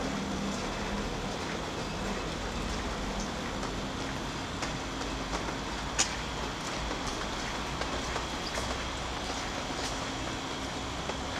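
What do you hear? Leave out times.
City street ambience.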